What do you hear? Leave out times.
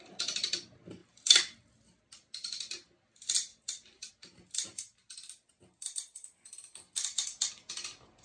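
Chain soil pipe cutter squeezing a geode: many sharp, irregular clicks and cracks as the chain bites into the rock's shell under building pressure. The clicking is dense for most of the time, stops.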